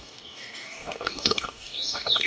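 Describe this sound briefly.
Birds chirping and twittering: a busy run of short, sharp calls and quick chirps.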